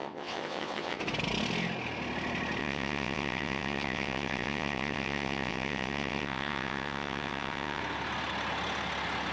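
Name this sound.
truck engine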